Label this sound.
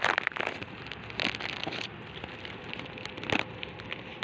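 water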